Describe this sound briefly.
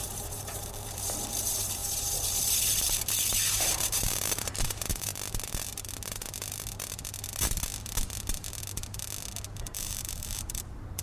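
Electric bug zapper crackling.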